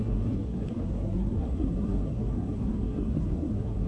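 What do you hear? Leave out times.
Jet airliner cabin noise on approach: the steady low rumble of the engines and airflow, heard from inside the cabin at a window seat over the wing. It runs loud and unchanging, with a faint steady whine above it.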